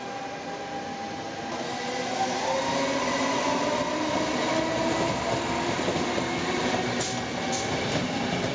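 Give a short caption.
E464 electric locomotive pulling a regional passenger train out of a station and gathering speed.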